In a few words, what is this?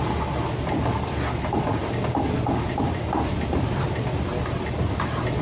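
keyboard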